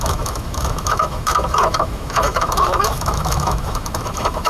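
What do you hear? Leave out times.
Pry bar working the bent sheet-steel radiator core support of a Chevy S-10 pickup: irregular metal clicks and knocks with scraping and creaking, a few sharper knocks among them.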